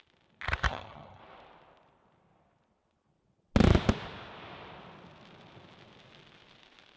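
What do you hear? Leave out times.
Aerial firework shells bursting in a series of sharp bangs, each trailing off in an echo.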